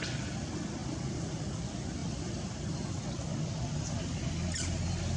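Steady outdoor background noise, strongest low down, with two brief high chirps, one just after the start and one near the end.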